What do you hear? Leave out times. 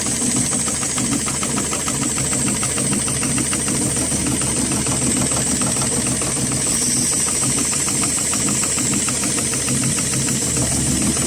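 HighTex 7273CNC-5020 automatic heavy-duty pattern sewing machine stitching polyester tie-down strap webbing. A few separate clicks come first.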